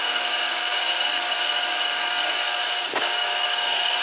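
Milling machine spindle running with a small end mill cutting across the face of a casting: a steady whine of several tones over a cutting hiss, with a short sharp noise about three seconds in.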